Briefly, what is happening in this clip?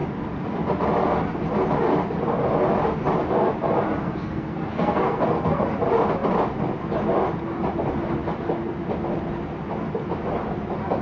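Running noise of an ex-Kintetsu 16000 series electric train, heard from inside the carriage: a steady rumble of wheels on the rails with clicks over the rail joints, swelling and easing as it goes.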